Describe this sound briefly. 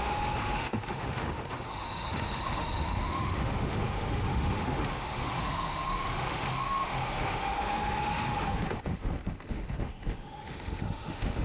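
RC dirt oval race car's motor and gears heard on board, whining and rising and falling in pitch with the throttle over a steady rumble from the dirt track.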